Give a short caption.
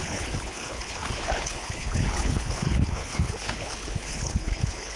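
Small seawater waves lapping and splashing over low shoreline rocks in shallow water, with wind buffeting the microphone in irregular low thumps.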